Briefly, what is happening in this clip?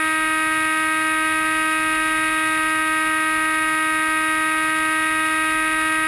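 RC plane's motor and propeller running at full throttle, a loud steady whine with an even pitch, heard from a camera mounted on the airframe.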